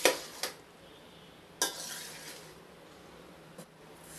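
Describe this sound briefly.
Metal slotted ladle clanking against a metal pot while mixing cooked mutton biryani.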